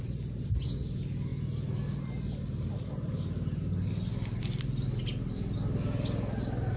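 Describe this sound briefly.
Background ambience of birds chirping over a steady low rumble.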